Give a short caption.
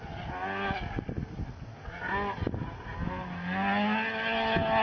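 Rally car engine at high revs on a gravel stage, the pitch climbing and dropping back repeatedly through gear changes and lifts off the throttle.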